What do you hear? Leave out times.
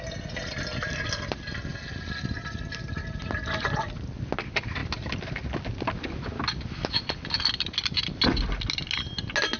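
Water poured from a plastic bottle into a small stainless steel campfire kettle.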